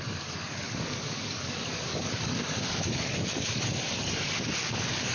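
Wind buffeting the phone's microphone over a steady wash of street traffic.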